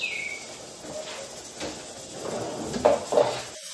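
A songbird's whistled call right at the start, one note gliding down in pitch. It is followed by soft, scattered knocks and handling noises of cookware.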